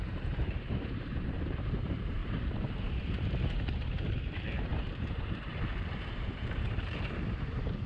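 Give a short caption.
Wind buffeting the microphone of a camera on a mountain bike ridden fast downhill: a loud, steady rushing rumble.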